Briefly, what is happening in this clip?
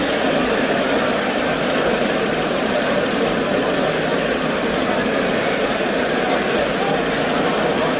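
Steady, even noise with no distinct events, like the hiss and hum of an old recording or a room's background noise.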